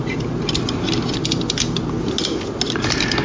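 Hard plastic parts of a Planet X PX-09S Senectus transforming robot figure clicking as they are swung around on their hinges and handled: scattered small clicks, with a couple of sharper ones about halfway through.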